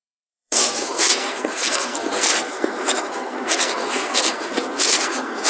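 Footsteps on a stone-tiled floor, starting about half a second in, with a regular step about every two-thirds of a second.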